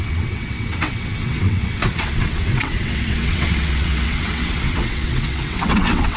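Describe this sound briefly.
Dennis Elite 6 refuse truck's diesel engine running while its Terberg TA-DE bin lift tips wheelie bins.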